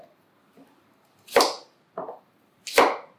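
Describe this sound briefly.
Kitchen knife chopping peeled apple on a cutting board.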